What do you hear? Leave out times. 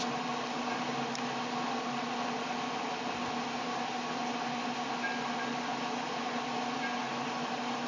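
Traeger pellet smoker's draft fan running, a steady electric hum with a few faint clicks.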